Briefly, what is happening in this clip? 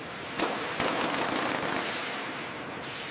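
Metalworking tools at work on an airframe: a loud, dense crackling hiss that starts abruptly, broken by repeated sharp metallic knocks.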